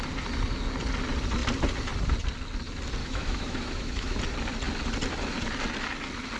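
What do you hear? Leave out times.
Mountain bike riding down a dry dirt and gravel singletrack: tyres rolling over loose rock, with scattered clicks and rattles from the bike over bumps, under a steady wind rumble on the camera's microphone.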